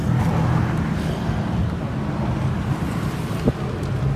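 A car engine idling steadily, with a single sharp click about three and a half seconds in as the Honda Mobilio's driver's door latch is pulled open.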